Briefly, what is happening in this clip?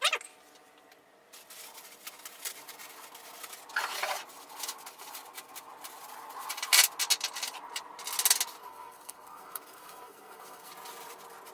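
Irregular clicks, knocks and light rattles of metal parts being handled around a bandsaw lying on the floor.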